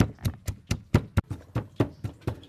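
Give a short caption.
Wooden pestle pounding chilies and garlic in a mortar.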